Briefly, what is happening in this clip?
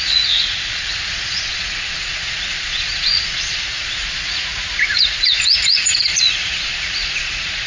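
Male meadow bunting singing.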